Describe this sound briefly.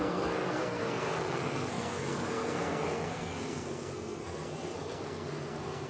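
A pack of dirt-track sprint cars racing past with their V8 engines at full throttle, the pitch wavering as they go through the corners.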